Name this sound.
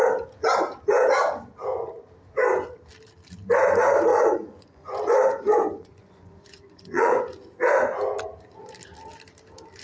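dog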